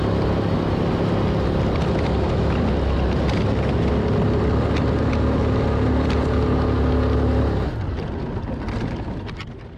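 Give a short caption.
Kuba Alterra 350 4x4 ATV's water-cooled 350 cc engine running steadily while the quad is ridden along a dirt track.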